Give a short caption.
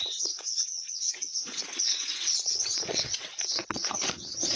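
Small birds chirping in fast, unbroken high-pitched twittering.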